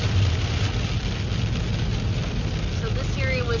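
Steady road noise inside a moving car on a rain-soaked road: a low rumble with the hiss of tyres on wet pavement and rain on the windshield. A voice starts talking near the end.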